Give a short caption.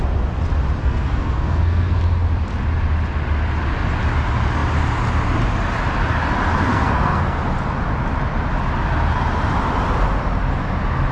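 Downtown street traffic: cars passing and idling.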